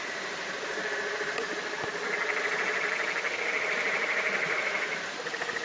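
Frogs calling with long, rapidly pulsed trills over the steady rush of a mountain creek. One trill runs about three seconds from a couple of seconds in, and another starts near the end. There is a single sharp click about one and a half seconds in.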